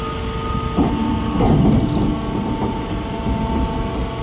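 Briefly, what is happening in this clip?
Hydraulic straw baler running with a steady hum.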